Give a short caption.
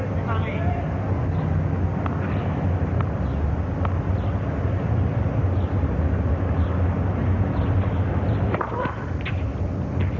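Steady murmur of a tennis stadium crowd, with scattered faint voices, over a low constant hum.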